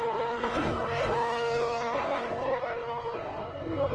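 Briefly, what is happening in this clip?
Formula One race car engines at high revs: a high whine from several tones that climbs and falls with gear changes and throttle.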